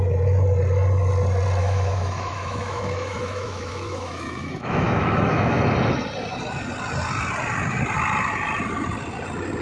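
JCB 3DX backhoe loader's diesel engine running steadily. Just before halfway the sound changes abruptly to a louder, rougher noise, then carries on as rougher engine noise.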